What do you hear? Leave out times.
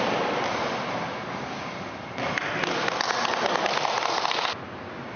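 Goalball, a rubber ball with bells inside, jingling and rattling as it is bowled and rolls across a wooden gym floor. The sound comes in several stretches that break off abruptly.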